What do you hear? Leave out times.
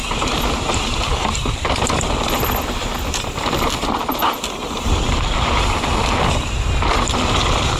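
Mountain bike riding fast down a dirt singletrack: wind rumbling on the microphone over the rolling of the tyres on dirt, with short knocks and rattles from the bike over bumps.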